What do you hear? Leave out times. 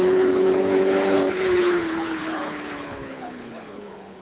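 Ferrari 488 Evo's twin-turbo V8 race engine under hard acceleration, its note repeatedly climbing and dropping through gear changes. The sound breaks off and restarts abruptly several times.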